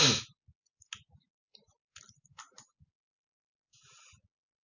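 A spoken word ends, then a few faint, sharp clicks at the computer as the slide is advanced, and a short breath near the end.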